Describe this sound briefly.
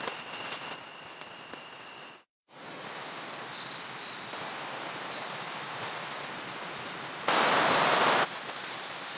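Heavy rain falling on a camp tent and the trees around it: a steady hiss with crackling drops.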